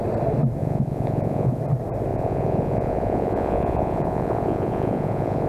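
Muffled, steady rumble of wind and road vibration picked up by an action camera mounted on a moving bicycle, with a few knocks about a half to two seconds in.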